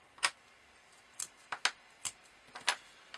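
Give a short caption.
Small printed circuit boards clicking and tapping as they are handled and set down, about ten sharp clicks at irregular intervals.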